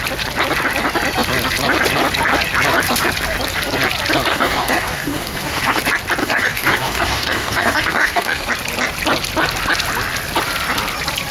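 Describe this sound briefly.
A flock of mallards quacking continuously in rapid runs of short calls.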